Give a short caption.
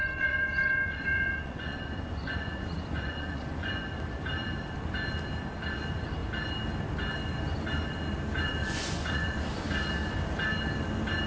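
Freight train's diesel locomotive street running.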